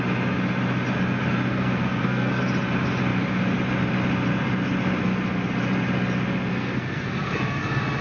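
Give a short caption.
Engine of an ATV trail-grooming rig running steadily under load, heard from inside the cab as it tows a Sure-Track groomer over a snow trail.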